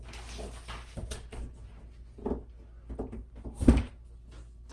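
Unboxing noises from a cardboard computer box and its paper inserts: rustling and scattered knocks, with one sharp thump about four seconds in.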